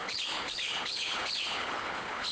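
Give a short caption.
Javan myna (jalak kebo) giving short, sharp calls in scattered bursts.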